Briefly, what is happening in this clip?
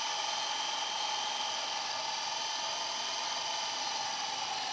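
Extreme 350X electric RC helicopter's motors whining with its rotors whirring as it hovers and manoeuvres low over the ground.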